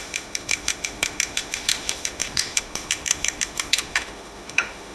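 A metal fork beating an egg in a small glass bowl, clicking against the glass about five or six times a second. It slows to a couple of separate taps near the end.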